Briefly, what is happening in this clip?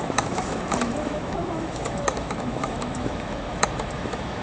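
Outdoor street ambience: a steady low rumble with irregular sharp clicks and taps scattered throughout, and faint voices.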